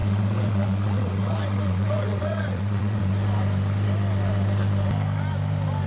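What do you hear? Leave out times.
Ferrari LaFerrari's V12 running at a steady idle.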